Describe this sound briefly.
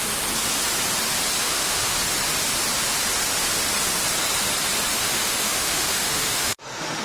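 Steady rushing of a muddy flash-flood torrent after a cloudburst, a dense unbroken hiss of fast water.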